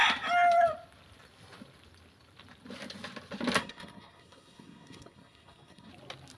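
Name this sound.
rooster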